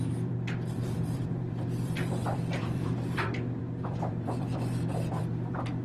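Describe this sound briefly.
Handling noise: irregular rubbing and rustling with many small clicks as the lower loops of a hanging lattice of strips are worked by hand, over a steady low hum.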